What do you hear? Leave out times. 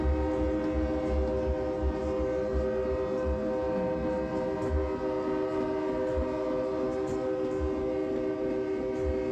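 Truck air horns blowing one steady chord of several notes without a break, loud and unchanging.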